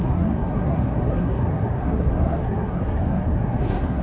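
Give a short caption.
Steady running noise of the Marine Liner electric train heard from inside the passenger car: an even low rumble of wheels on rails.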